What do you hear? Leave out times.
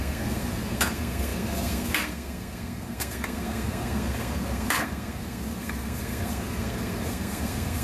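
Metal spatula scraping and knocking against a pan while squid and vegetables are stir-fried.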